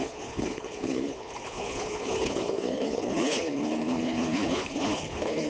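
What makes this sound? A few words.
dirt bike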